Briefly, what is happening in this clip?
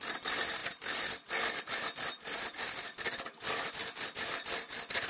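Turning tool scraping and cutting wood as it spins on a wood lathe.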